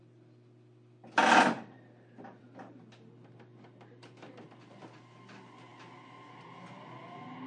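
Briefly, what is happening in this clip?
JR Kyushu 817 series electric train heard from on board.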